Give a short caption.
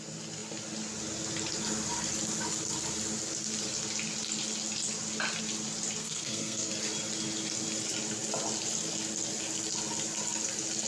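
Chopped garlic and green chillies sizzling steadily in hot desi ghee in a wok.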